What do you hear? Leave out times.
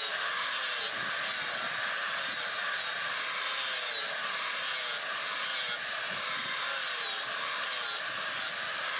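An angle grinder with a sanding disc sands a wooden axe handle, its motor running steadily as the pad rubs the wood.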